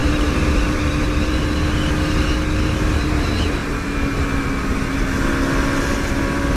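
KTM Duke motorcycle running flat out at about 128 km/h: a steady engine drone over heavy low wind rumble. A faint odd whistle comes from the aftermarket rear wheel cover, which only sounds at high speed.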